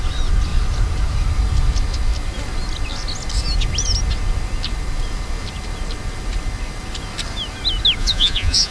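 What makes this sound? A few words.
bird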